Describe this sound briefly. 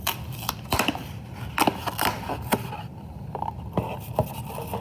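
A box of heavy-duty aluminum foil being handled and opened.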